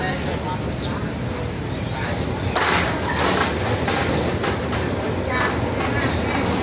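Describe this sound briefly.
Hitachi-built diesel-electric locomotive (SRT HID class) hauling a passenger train into a station, its engine and running noise growing steadily louder as it nears.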